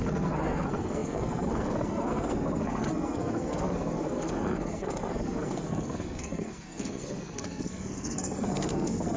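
Wind buffeting the phone's microphone in a steady rumble, over the wash of shallow sea surf.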